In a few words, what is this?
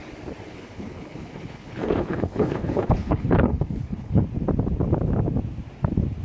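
wind noise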